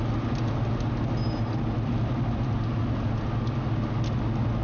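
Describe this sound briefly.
Vehicle engine and road noise heard from inside the car.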